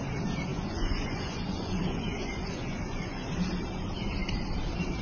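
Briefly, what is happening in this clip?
Steady background hiss of outdoor ambience, even throughout, with no distinct event standing out.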